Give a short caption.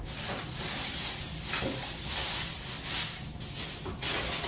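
Plastic shopping bags rustling as they are handled, in faint, irregular crinkles.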